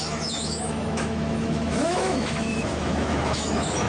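A Scheuchzer PUMA-S track renewal train running steadily with a constant low engine hum. There are short high metallic squeaks near the start and a brief rising-and-falling squeal about two seconds in.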